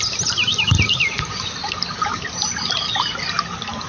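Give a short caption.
Flowing water trickling, with the short whistles, trills and gliding notes of a brown-chested jungle flycatcher scattered throughout and a steady high ringing underneath.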